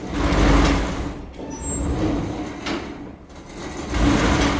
Kraaienest, Zaandam, Netherlands - Inside the Jonge Schaap sawmill.
Het Jonge Schaap is the wooden wind powered sawmill, located in the Zaanse Schans, in the municipality of Zaanstad. The original mill was built in 1680 and demolished in 1942. In 2007, a replica of the mill at between the mills "De Zoeker" and "De Bonte Hen" was built. The velocity of the saw depends on the wind. It was rather mild weather.